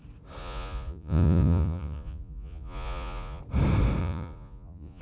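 A man breathing heavily close to the microphone: two loud breaths out about two and a half seconds apart, with quieter breaths between.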